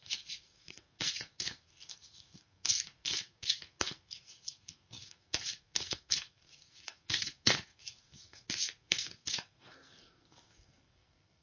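A deck of oracle cards being shuffled by hand: a run of quick, irregular flicks and rustles of card against card, dying away a little over a second before the end.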